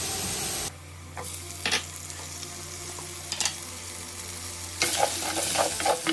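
Diced potatoes and fresh vegetables frying in hot oil in a clay pot, sizzling as they are stirred with a wooden spoon. The sizzle drops to a quieter stretch with a few sharp knocks after about a second, then comes back louder and crackling about four and a half seconds in.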